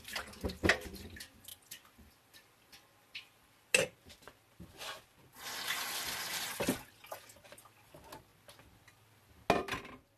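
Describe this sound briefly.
Kitchen tap running into a sink as a sweet potato is washed.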